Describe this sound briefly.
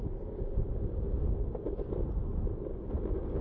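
Wind buffeting the microphone of a shoulder-mounted action camera while riding through the streets.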